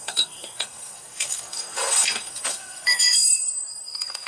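A wrench working a nut down onto a brake chamber pushrod's threads, forced because the threads are not cut far enough: scattered metal clicks and a short scrape. About three seconds in, a steel wrench clinks down on concrete and rings for a second or so.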